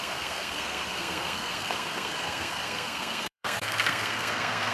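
Steady outdoor road-traffic noise, an even hiss with a low rumble. The sound drops out for an instant about three and a half seconds in, then comes back with a low steady engine hum and a few faint knocks.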